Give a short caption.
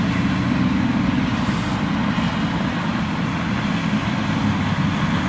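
Steady low rumble of a motor vehicle engine running, with traffic noise.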